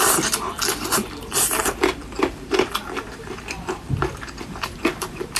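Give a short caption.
Chewing and crunching of sour-and-spicy chicken feet: a steady run of short, wet crunches and clicks.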